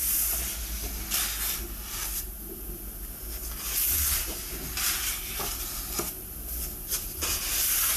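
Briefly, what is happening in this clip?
Hands sliding and brushing over the glossy pages of a hardcover comic album, paper swishing and rustling in soft strokes.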